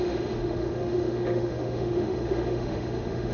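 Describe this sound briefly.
Room tone: a steady low hum with a few faint ticks.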